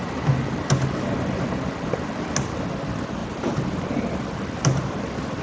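Several sharp computer-mouse clicks a second or two apart over a faint steady hiss, from working a process-simulation flowsheet on screen.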